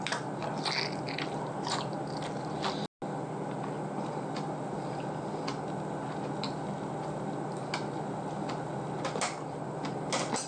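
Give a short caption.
Close-miked eating sounds: chewing with scattered clicks of chopsticks and tableware.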